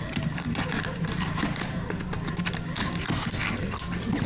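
Box cutter slicing the packing tape along a cardboard box's seam: scattered small scratches, taps and crinkles, with one sharp click near the end.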